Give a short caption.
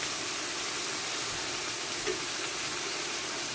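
Slices of pork tenderloin sizzling in hot oil in a nonstick frying pan: a steady hiss. Now and then come short light knocks as metal tongs turn the slices.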